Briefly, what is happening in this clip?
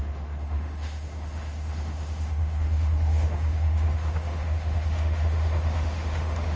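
EMD diesel locomotives, an SD70M-2 and an SD40-2W, running with their train, heard from a car pacing it, under a heavy steady low rumble of road and wind noise.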